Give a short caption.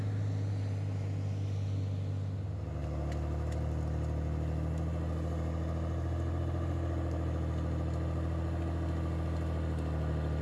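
Homemade forestry forwarder's diesel engine running steadily.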